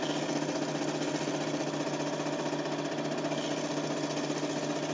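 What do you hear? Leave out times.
Super 8 film projector running: a steady mechanical hum with several even tones under a constant hiss.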